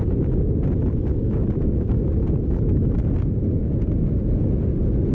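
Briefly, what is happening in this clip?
Steady low wind buffeting on the camera microphone, mixed with the road and engine rumble of a Yamaha Aerox 155 Connected scooter being ridden.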